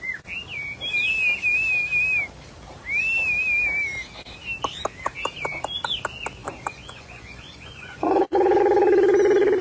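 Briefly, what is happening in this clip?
Chinese hwamei songbirds singing: warbling whistled phrases.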